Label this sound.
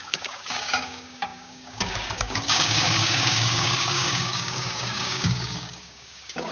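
liquid pouring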